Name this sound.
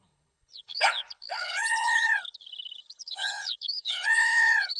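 dog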